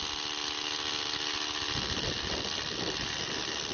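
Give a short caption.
Cordless SDS hammer drill drilling into a concrete path with a 6 mm bit, pre-drilling the hole for a concrete screw that fixes a tripod star leg down. It starts abruptly and runs with an even, pitched hammering.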